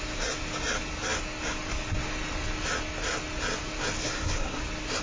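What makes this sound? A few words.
pencil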